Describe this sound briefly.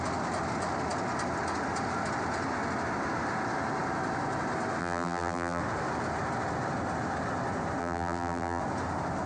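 Swaraj combine harvester's engine and threshing machinery running steadily and loud, heard close up while it cuts ripe rice.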